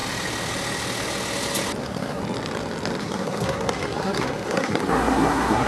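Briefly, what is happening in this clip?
Road and engine noise inside a moving car's cabin, a steady low rumble.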